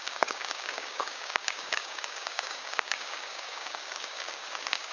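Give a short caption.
Rain pattering on leaves and the forest floor: a steady hiss peppered with scattered drop ticks, with a faint steady high tone behind it.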